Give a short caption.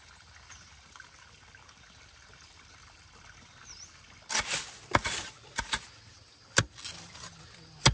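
Water trickling and splashing.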